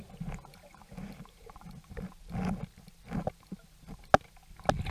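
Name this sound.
diver bubbles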